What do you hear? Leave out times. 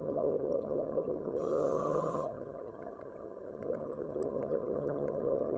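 Scuba diver breathing through a regulator, heard underwater.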